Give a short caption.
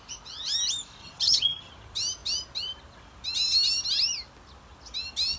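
Goldfinches and house finches giving panicked chirping calls, short high notes sweeping up and down in pitch, coming in quick runs of several calls one after another.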